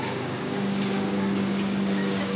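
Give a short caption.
Outdoor ambience.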